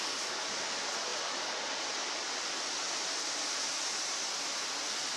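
Steady rushing hiss of a public aquarium hall's background noise, such as tank water circulation and air handling, unbroken throughout.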